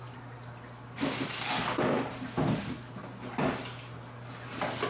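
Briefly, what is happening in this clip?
Unpacking noises: plastic wrapping rustling and crinkling, and metal parts and cardboard knocking and clattering.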